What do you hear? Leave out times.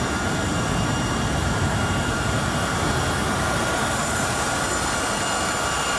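Portable line boring machine running.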